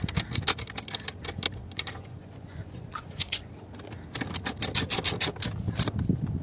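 Metal parts clinking, then a hand ratchet clicking in quick runs as the seat belt buckle's mounting bolt is driven into the steel seat frame.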